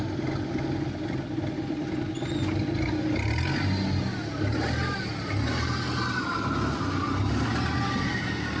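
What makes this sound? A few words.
tracked vehicle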